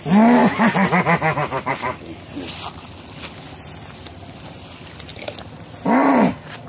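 Loud whooping calls likened to a siamang gibbon's: one whoop, then a quick run of shorter whoops falling in pitch over about two seconds, and one more single whoop near the end.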